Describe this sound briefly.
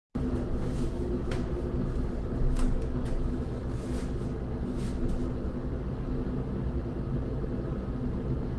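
Room tone with a steady low hum and a few scattered clicks.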